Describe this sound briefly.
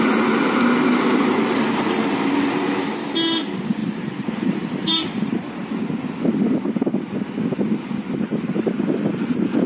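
Road traffic on a hairpin bend: a bus engine running as the bus rounds the curve.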